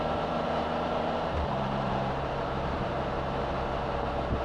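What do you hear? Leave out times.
Can-Am Spyder three-wheeled motorcycle running at a steady cruise, its engine note mixed with wind and road noise.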